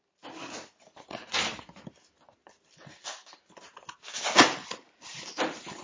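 A cardboard shipping box being cut open with scissors and its flaps pulled apart: a series of irregular scrapes and rustles of cardboard and tape, the loudest about four seconds in.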